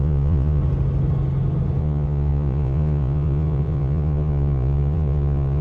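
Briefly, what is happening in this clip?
Helicopter in flight heard from inside the cabin.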